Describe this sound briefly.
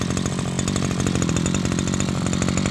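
Maruyama BigM 32cc two-stroke brush cutter engine running steadily at idle just after a pull start, its throttle cable not yet connected.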